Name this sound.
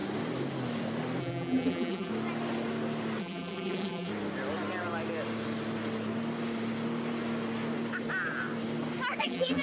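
jet ski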